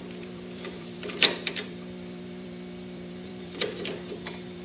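A few light metal clicks and clinks as the aluminium part is turned over and re-clamped in the lathe chuck with the chuck key, over a steady low hum. The clicks come in a small cluster about one and a half seconds in and again near the end.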